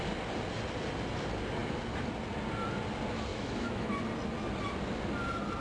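SEPTA Silverliner IV electric commuter train passing close by: steady rumble of wheels on rail, with a few brief high squeals in the second half.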